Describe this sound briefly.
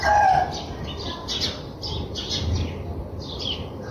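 Small birds chirping rapidly and continuously in a busy chorus.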